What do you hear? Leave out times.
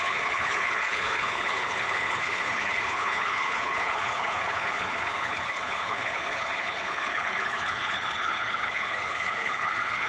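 Model trains running on a layout: a steady whir of locomotive motors with wheels rolling along the track, a faint whine that wavers slightly in pitch.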